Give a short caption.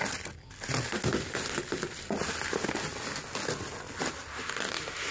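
Bubble wrap being handled and pulled off a box by hand: irregular crinkling and rustling of the plastic.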